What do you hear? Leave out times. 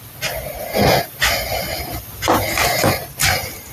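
A faint run of short hissing puffs of breath and small handling clicks.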